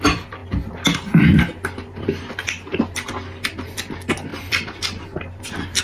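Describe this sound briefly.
A person eating close to the microphone: wet chewing, slurping and lip-smacking in irregular bursts, with now and then a spoon clinking against a ceramic bowl.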